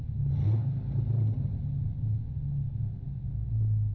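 Dodge Ram SRT-10's 8.3-litre V10 running at idle with a deep, pulsing rumble.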